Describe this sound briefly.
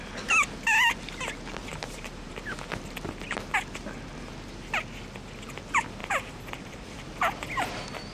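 Very young puppies squeaking and whimpering in short, high-pitched cries that often fall in pitch, scattered at irregular intervals.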